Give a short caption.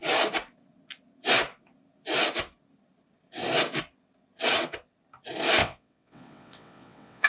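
An orange being zested on the fine side of a stainless steel box grater: about ten rasping strokes, unevenly spaced, as the peel is rubbed down the metal.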